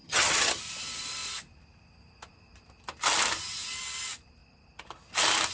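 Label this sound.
power tool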